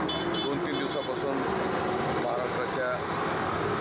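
A steady rush of background noise, with indistinct voices of several people talking in the background.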